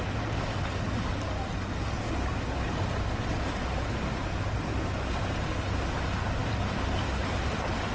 late aftrenoon sea, Novigrad - while reading, silently